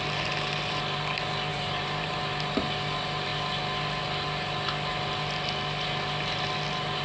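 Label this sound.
vacuum mat and spinning rod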